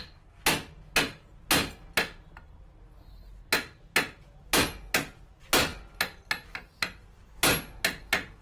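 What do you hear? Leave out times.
Hammer blows on a metal pipe used as a drift, driving an air cooler motor's rotor onto its new shaft.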